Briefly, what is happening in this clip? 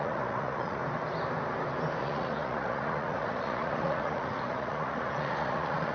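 Steam-hauled train running past with a steady rumble, behind the Peppercorn A1 Pacific steam locomotive 60163 Tornado.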